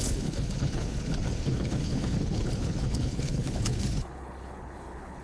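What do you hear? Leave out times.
Inside a Škoda Felicia, the engine idles.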